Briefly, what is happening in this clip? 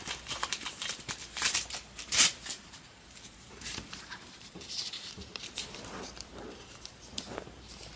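Clear plastic card sleeves crinkling and rustling in short, irregular crackles as trading cards are slid into them by hand.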